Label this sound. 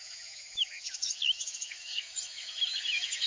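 birds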